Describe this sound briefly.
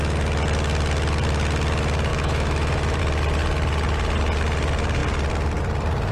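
Aeronca Champ's engine and propeller idling steadily.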